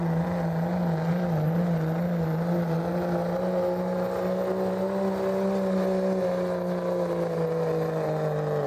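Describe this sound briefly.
Dodge Ram pickup's 5.9 L Cummins turbo-diesel inline-six held at full throttle under load, dragging the weight-transfer sled. The engine note is steady with a slight waver, and a high, steady turbocharger whistle rides over it.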